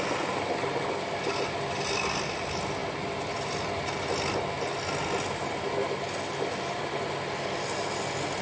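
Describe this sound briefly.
Wood lathe running, with a hand-held turning chisel scraping and cutting into the spinning wooden spindle.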